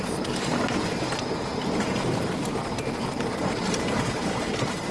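Car driving on an unpaved sandy track, heard from inside the cabin: a steady rumble of tyres and engine, with several sharp clicks, the loudest about a second in.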